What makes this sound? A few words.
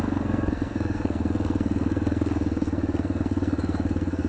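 ATV engine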